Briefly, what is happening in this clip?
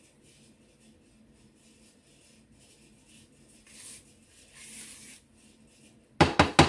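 Rubber spatula working thick batter out of a ceramic mixing bowl into a metal loaf pan: faint scraping.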